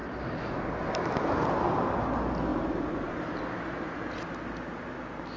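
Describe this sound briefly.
A car passing along the road.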